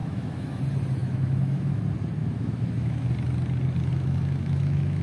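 A motor vehicle's engine running steadily, a low, even hum.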